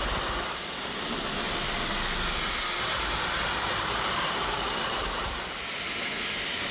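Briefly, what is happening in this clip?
Bosch Unlimited Serie 6 Pro Animal cordless stick vacuum running with its motorised ProAnimal brush head on carpet, picking up pet hair. A steady motor whine.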